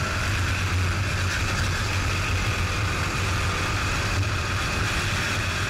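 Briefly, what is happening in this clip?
Racing kart's engine running loud and steady at speed, heard close up from a camera mounted on the kart.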